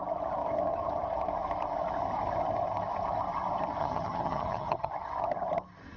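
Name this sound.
welding arc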